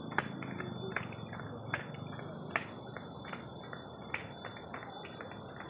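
Steady high-pitched insect trill, with footsteps tapping and scuffing on an asphalt path about twice a second.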